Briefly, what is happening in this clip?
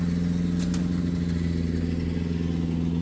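Truck's diesel engine running.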